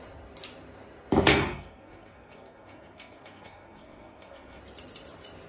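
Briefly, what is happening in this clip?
Small grooming scissors snipping through matted dog hair in a run of quick, light clicks.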